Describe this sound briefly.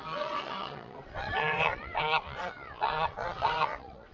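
Geese honking: a string of short repeated honks.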